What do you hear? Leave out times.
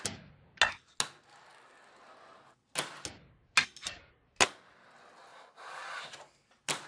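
Fingerboard tricks on a tabletop: many sharp clacks of the board popping and landing. Between them comes the hiss of its bearing wheels rolling and its chrome trucks scraping along a tile ledge.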